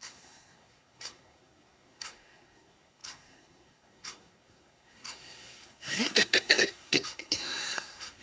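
A clock ticking faintly, once a second. About six seconds in comes a louder short burst of clicks with a brief rising voice-like sound, then a soft rustle of hands mixing dal paste in a steel bowl.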